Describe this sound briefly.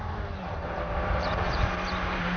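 Small rally hatchbacks driven hard: engines revving high, the note dropping back and climbing again with each gear change or lift, with tyres skidding on loose gravel.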